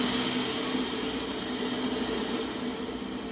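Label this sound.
van engine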